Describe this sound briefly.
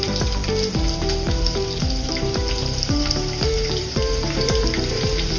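Tempering frying in a kadai: garlic cloves and broken dried red chillies with mustard and cumin seeds sizzling steadily in hot oil. A soft instrumental tune of short notes runs underneath.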